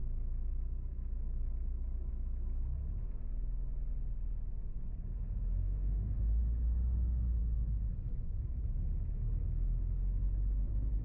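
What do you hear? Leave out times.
Car driving at low speed, heard from inside the cabin: a steady low rumble of engine and tyres on the road that swells and eases a little as the car slows and moves off again.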